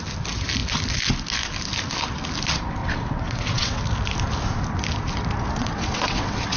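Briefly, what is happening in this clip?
Packing wrap on a professionally wrapped table being pulled and torn open, crinkling and crackling irregularly.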